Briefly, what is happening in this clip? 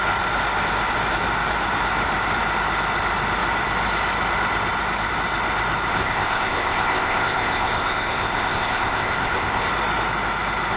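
Prevost motor coach's rear-mounted diesel engine idling at close range.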